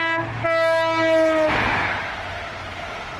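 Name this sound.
train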